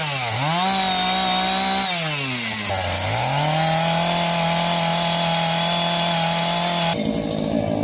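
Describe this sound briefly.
Two-stroke chainsaw running at high revs and cutting into a squared log, its engine pitch dropping and recovering again and again as the bar bites into the wood and comes free.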